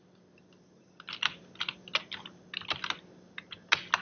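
Computer keyboard keys tapped in quick, irregular clusters, starting about a second in, as code is paged through in a text editor.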